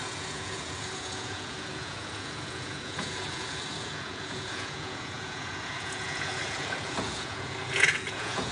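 Bamix hand blender running steadily at high speed in a tall beaker, emulsifying egg, oil, vinegar and mustard into mayonnaise. A brief louder sound comes near the end.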